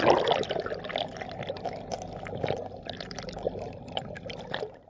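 Water heard with the camera's microphone underwater: a muffled rushing and bubbling, loudest at the start, scattered with many small clicks. It cuts off suddenly near the end.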